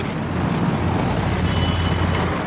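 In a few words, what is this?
car engine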